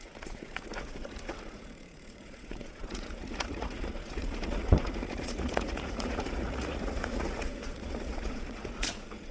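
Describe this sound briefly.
Mountain bike riding down a dirt trail: tyre noise and rattling from the bike.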